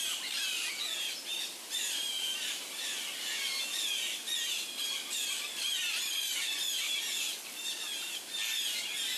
Large flock of hungry blue jays hunting small caterpillars in the trees. Motorboat drone and passing vehicles in distance. Zoom H2n with EQ and levels post.